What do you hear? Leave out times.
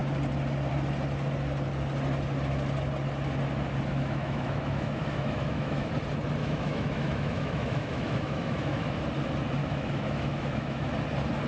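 Yanmar AW70V combine harvester's diesel engine running steadily with a constant low hum while harvesting, its threshing machinery turning.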